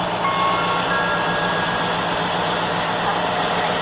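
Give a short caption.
Class 60 diesel freight locomotive working past with a train of wagons: a steady engine drone over wheel and rail noise.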